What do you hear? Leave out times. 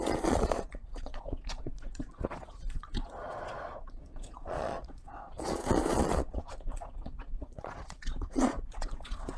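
Close-miked mouth sounds of eating: wet chewing and crunching clicks, with several longer noodle slurps.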